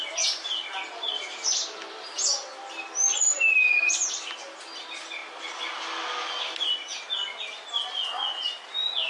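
Munias chirping: many short high chirps and runs of quick repeated notes, with one clear downward-sliding whistle about three and a half seconds in.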